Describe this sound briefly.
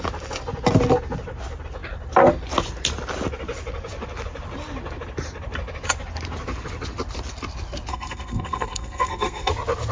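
Wooden boards being handled and set down: a few scattered sharp knocks.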